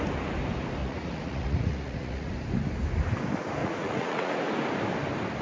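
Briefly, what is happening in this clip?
Small waves breaking and washing up a sandy beach, the surf swelling and easing.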